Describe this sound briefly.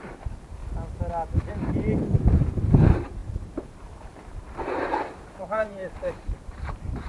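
Indistinct voices of people talking at a distance, with wind rumbling on the microphone.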